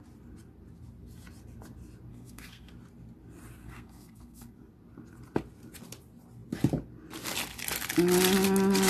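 Sheets of cardstock handled with small taps and rustles, then a cellophane-wrapped pack of note cards picked up and crinkling loudly from about seven seconds in, with a drawn-out hum of a voice near the end.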